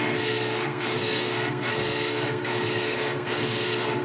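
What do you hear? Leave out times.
A small metal lathe taking a facing cut on a large 316 stainless steel part with a CNMG 432 carbide insert: a steady cutting hiss over the hum of the machine's drive.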